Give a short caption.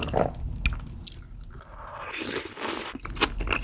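Close-miked chewing of a mouthful of carbonara tteokbokki (rice cakes and pasta in creamy sauce), many small wet mouth clicks close together.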